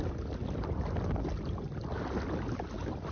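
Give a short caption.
Wind buffeting the microphone, a loud, steady rumble.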